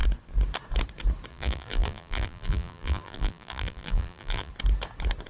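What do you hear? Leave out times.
A runner's footfalls jolting a head-mounted action camera.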